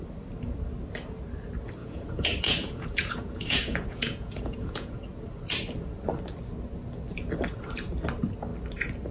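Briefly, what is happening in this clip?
Steamed blue crab shells cracked and snapped apart by hand, with sharp, scattered cracks and quieter chewing between them.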